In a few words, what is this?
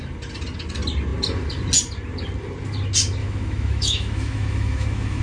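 cockatiel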